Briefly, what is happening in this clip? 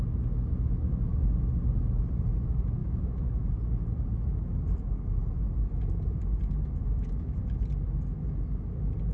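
Car driving along at speed, a steady low rumble of engine and tyre noise heard from inside the cabin.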